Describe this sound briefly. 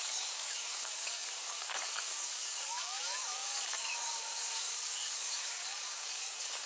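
Outdoor ambience: a steady high hiss.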